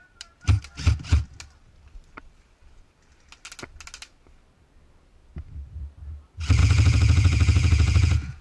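VFC HK416 airsoft electric rifle (AEG) firing: three loud sharp shots about half a second in, then a rapid, even full-auto burst lasting about a second and a half near the end.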